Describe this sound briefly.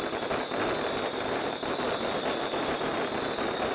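Fireworks display firing a dense, continuous barrage of rapid bangs and crackling as rockets launch and burst in quick succession.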